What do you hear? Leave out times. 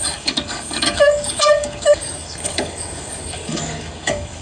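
Socket ratchet clicking on the front brake caliper bolts, among scattered metallic clinks and knocks as the caliper and brake pads are handled.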